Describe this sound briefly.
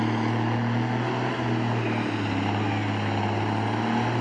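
Turbocharged 7.8 L multifuel engine of a 1961 M35A1 6x6 army truck revving up and holding steady high revs under load while towing a stuck truck out of soft ground.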